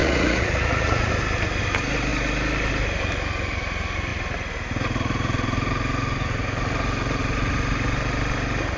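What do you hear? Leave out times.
Honda CRF250L dual-sport's single-cylinder four-stroke engine running under way on a dirt trail.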